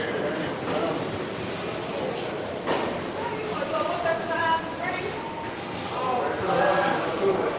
E 42nd St, Extension, NY, USA - Cleaning the Subway
MTA workers clean the subway floors and stairs at Grand Central/42st Street station
United States, April 2022